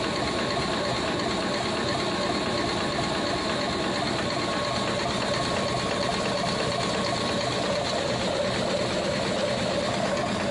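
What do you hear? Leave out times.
Bertoli HA33037 high-pressure homogenizer running, its reciprocating piston pump and valves making a rapid, steady mechanical clatter.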